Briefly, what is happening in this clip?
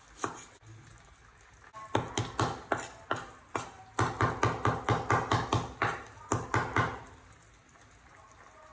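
Cleaver knocking on a wooden chopping board as vegetables are cut.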